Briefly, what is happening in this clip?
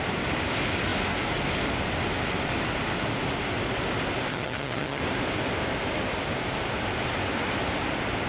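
Ocean surf breaking at the river mouth against a concrete tetrapod breakwater: a steady, unbroken rush of waves.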